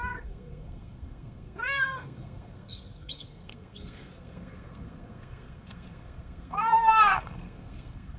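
A brown tabby-and-white cat meowing three times: a short rising meow near the start, another about one and a half seconds in, and the loudest, longest meow about six and a half seconds in.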